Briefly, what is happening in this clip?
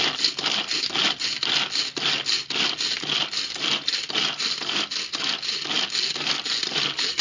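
Hand-pull cord food chopper worked with repeated pulls, its blades spinning inside the plastic bowl and chopping onion pieces with a continuous rattling, crunching whirr.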